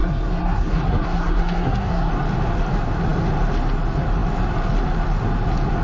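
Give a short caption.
Steady wind rumble on a GoPro action camera's microphone as the bike rides along, with road and tyre noise under it.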